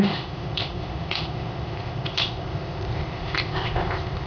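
A handful of faint, scattered light clicks and taps from handling a PepperBall TCP launcher, after a brief bit of voice at the start.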